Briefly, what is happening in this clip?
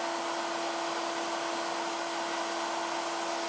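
Abrasive blast cabinet in use, its nozzle blasting rust off a metal toy horse body: a steady hiss of air and grit over a constant hum.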